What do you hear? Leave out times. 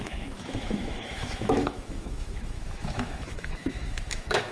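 Footsteps and scattered small knocks and rustles as a person arrives at a lectern and handles things on it, picked up by the lectern microphone.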